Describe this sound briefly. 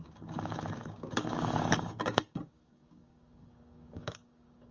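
Hands handling fabric and tools on a tabletop.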